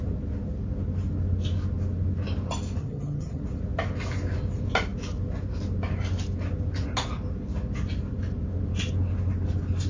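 Metal chopsticks and spoons clicking now and then against plates and bowls as food is picked up, over a steady low hum.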